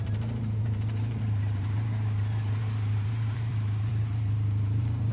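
Car engine idling with a steady, even hum, before repair of a fault that keeps the idle speed high.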